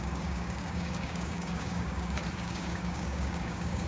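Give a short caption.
Milk-based egg curry gravy simmering in the pan over a low flame while a wooden spatula gently stirs it, over a steady low hum.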